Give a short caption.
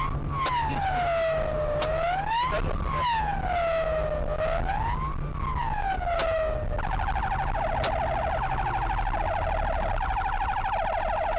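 Police car siren switching between modes.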